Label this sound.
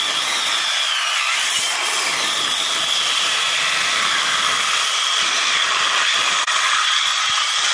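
circular saw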